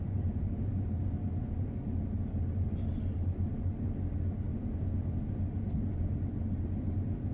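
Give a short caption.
Combine harvester running while cutting wheat, heard from inside its cab: a steady low engine and machinery drone, with the combine unloading grain on the go into a grain cart pulled alongside.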